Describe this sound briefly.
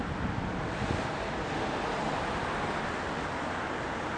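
City street traffic running by steadily.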